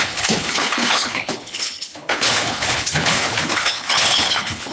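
Glass bottles and objects on a desk being smashed with a swung rod: a rapid, irregular series of crashes with breaking glass and clinking.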